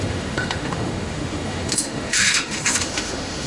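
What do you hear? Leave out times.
Metal starter motor parts clinking and clattering on a hard surface while the starter is handled and set down for reassembly: a few light clicks.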